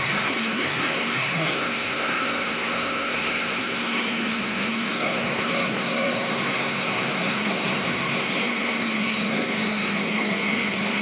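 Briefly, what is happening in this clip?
Evolution 20GX 20cc two-stroke gas engine on an RC model airplane running steadily during its break-in run, the propeller spinning.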